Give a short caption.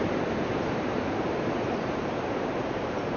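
Ocean surf on a beach: small waves breaking and washing up the shore, a steady rushing sound that swells and eases only slightly.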